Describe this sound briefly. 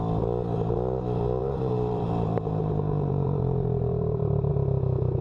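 Small single-cylinder dirt bike engine being ridden.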